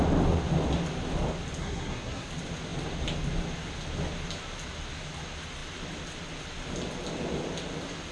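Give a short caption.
Steady rain with thunder.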